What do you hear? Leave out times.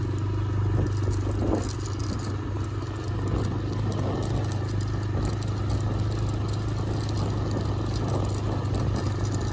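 TVS Raider 125 motorcycle's single-cylinder engine running at a steady cruise along a rough, stony dirt track, with scattered rattles and clatter from the bumps.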